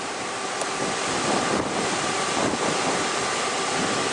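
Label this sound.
wind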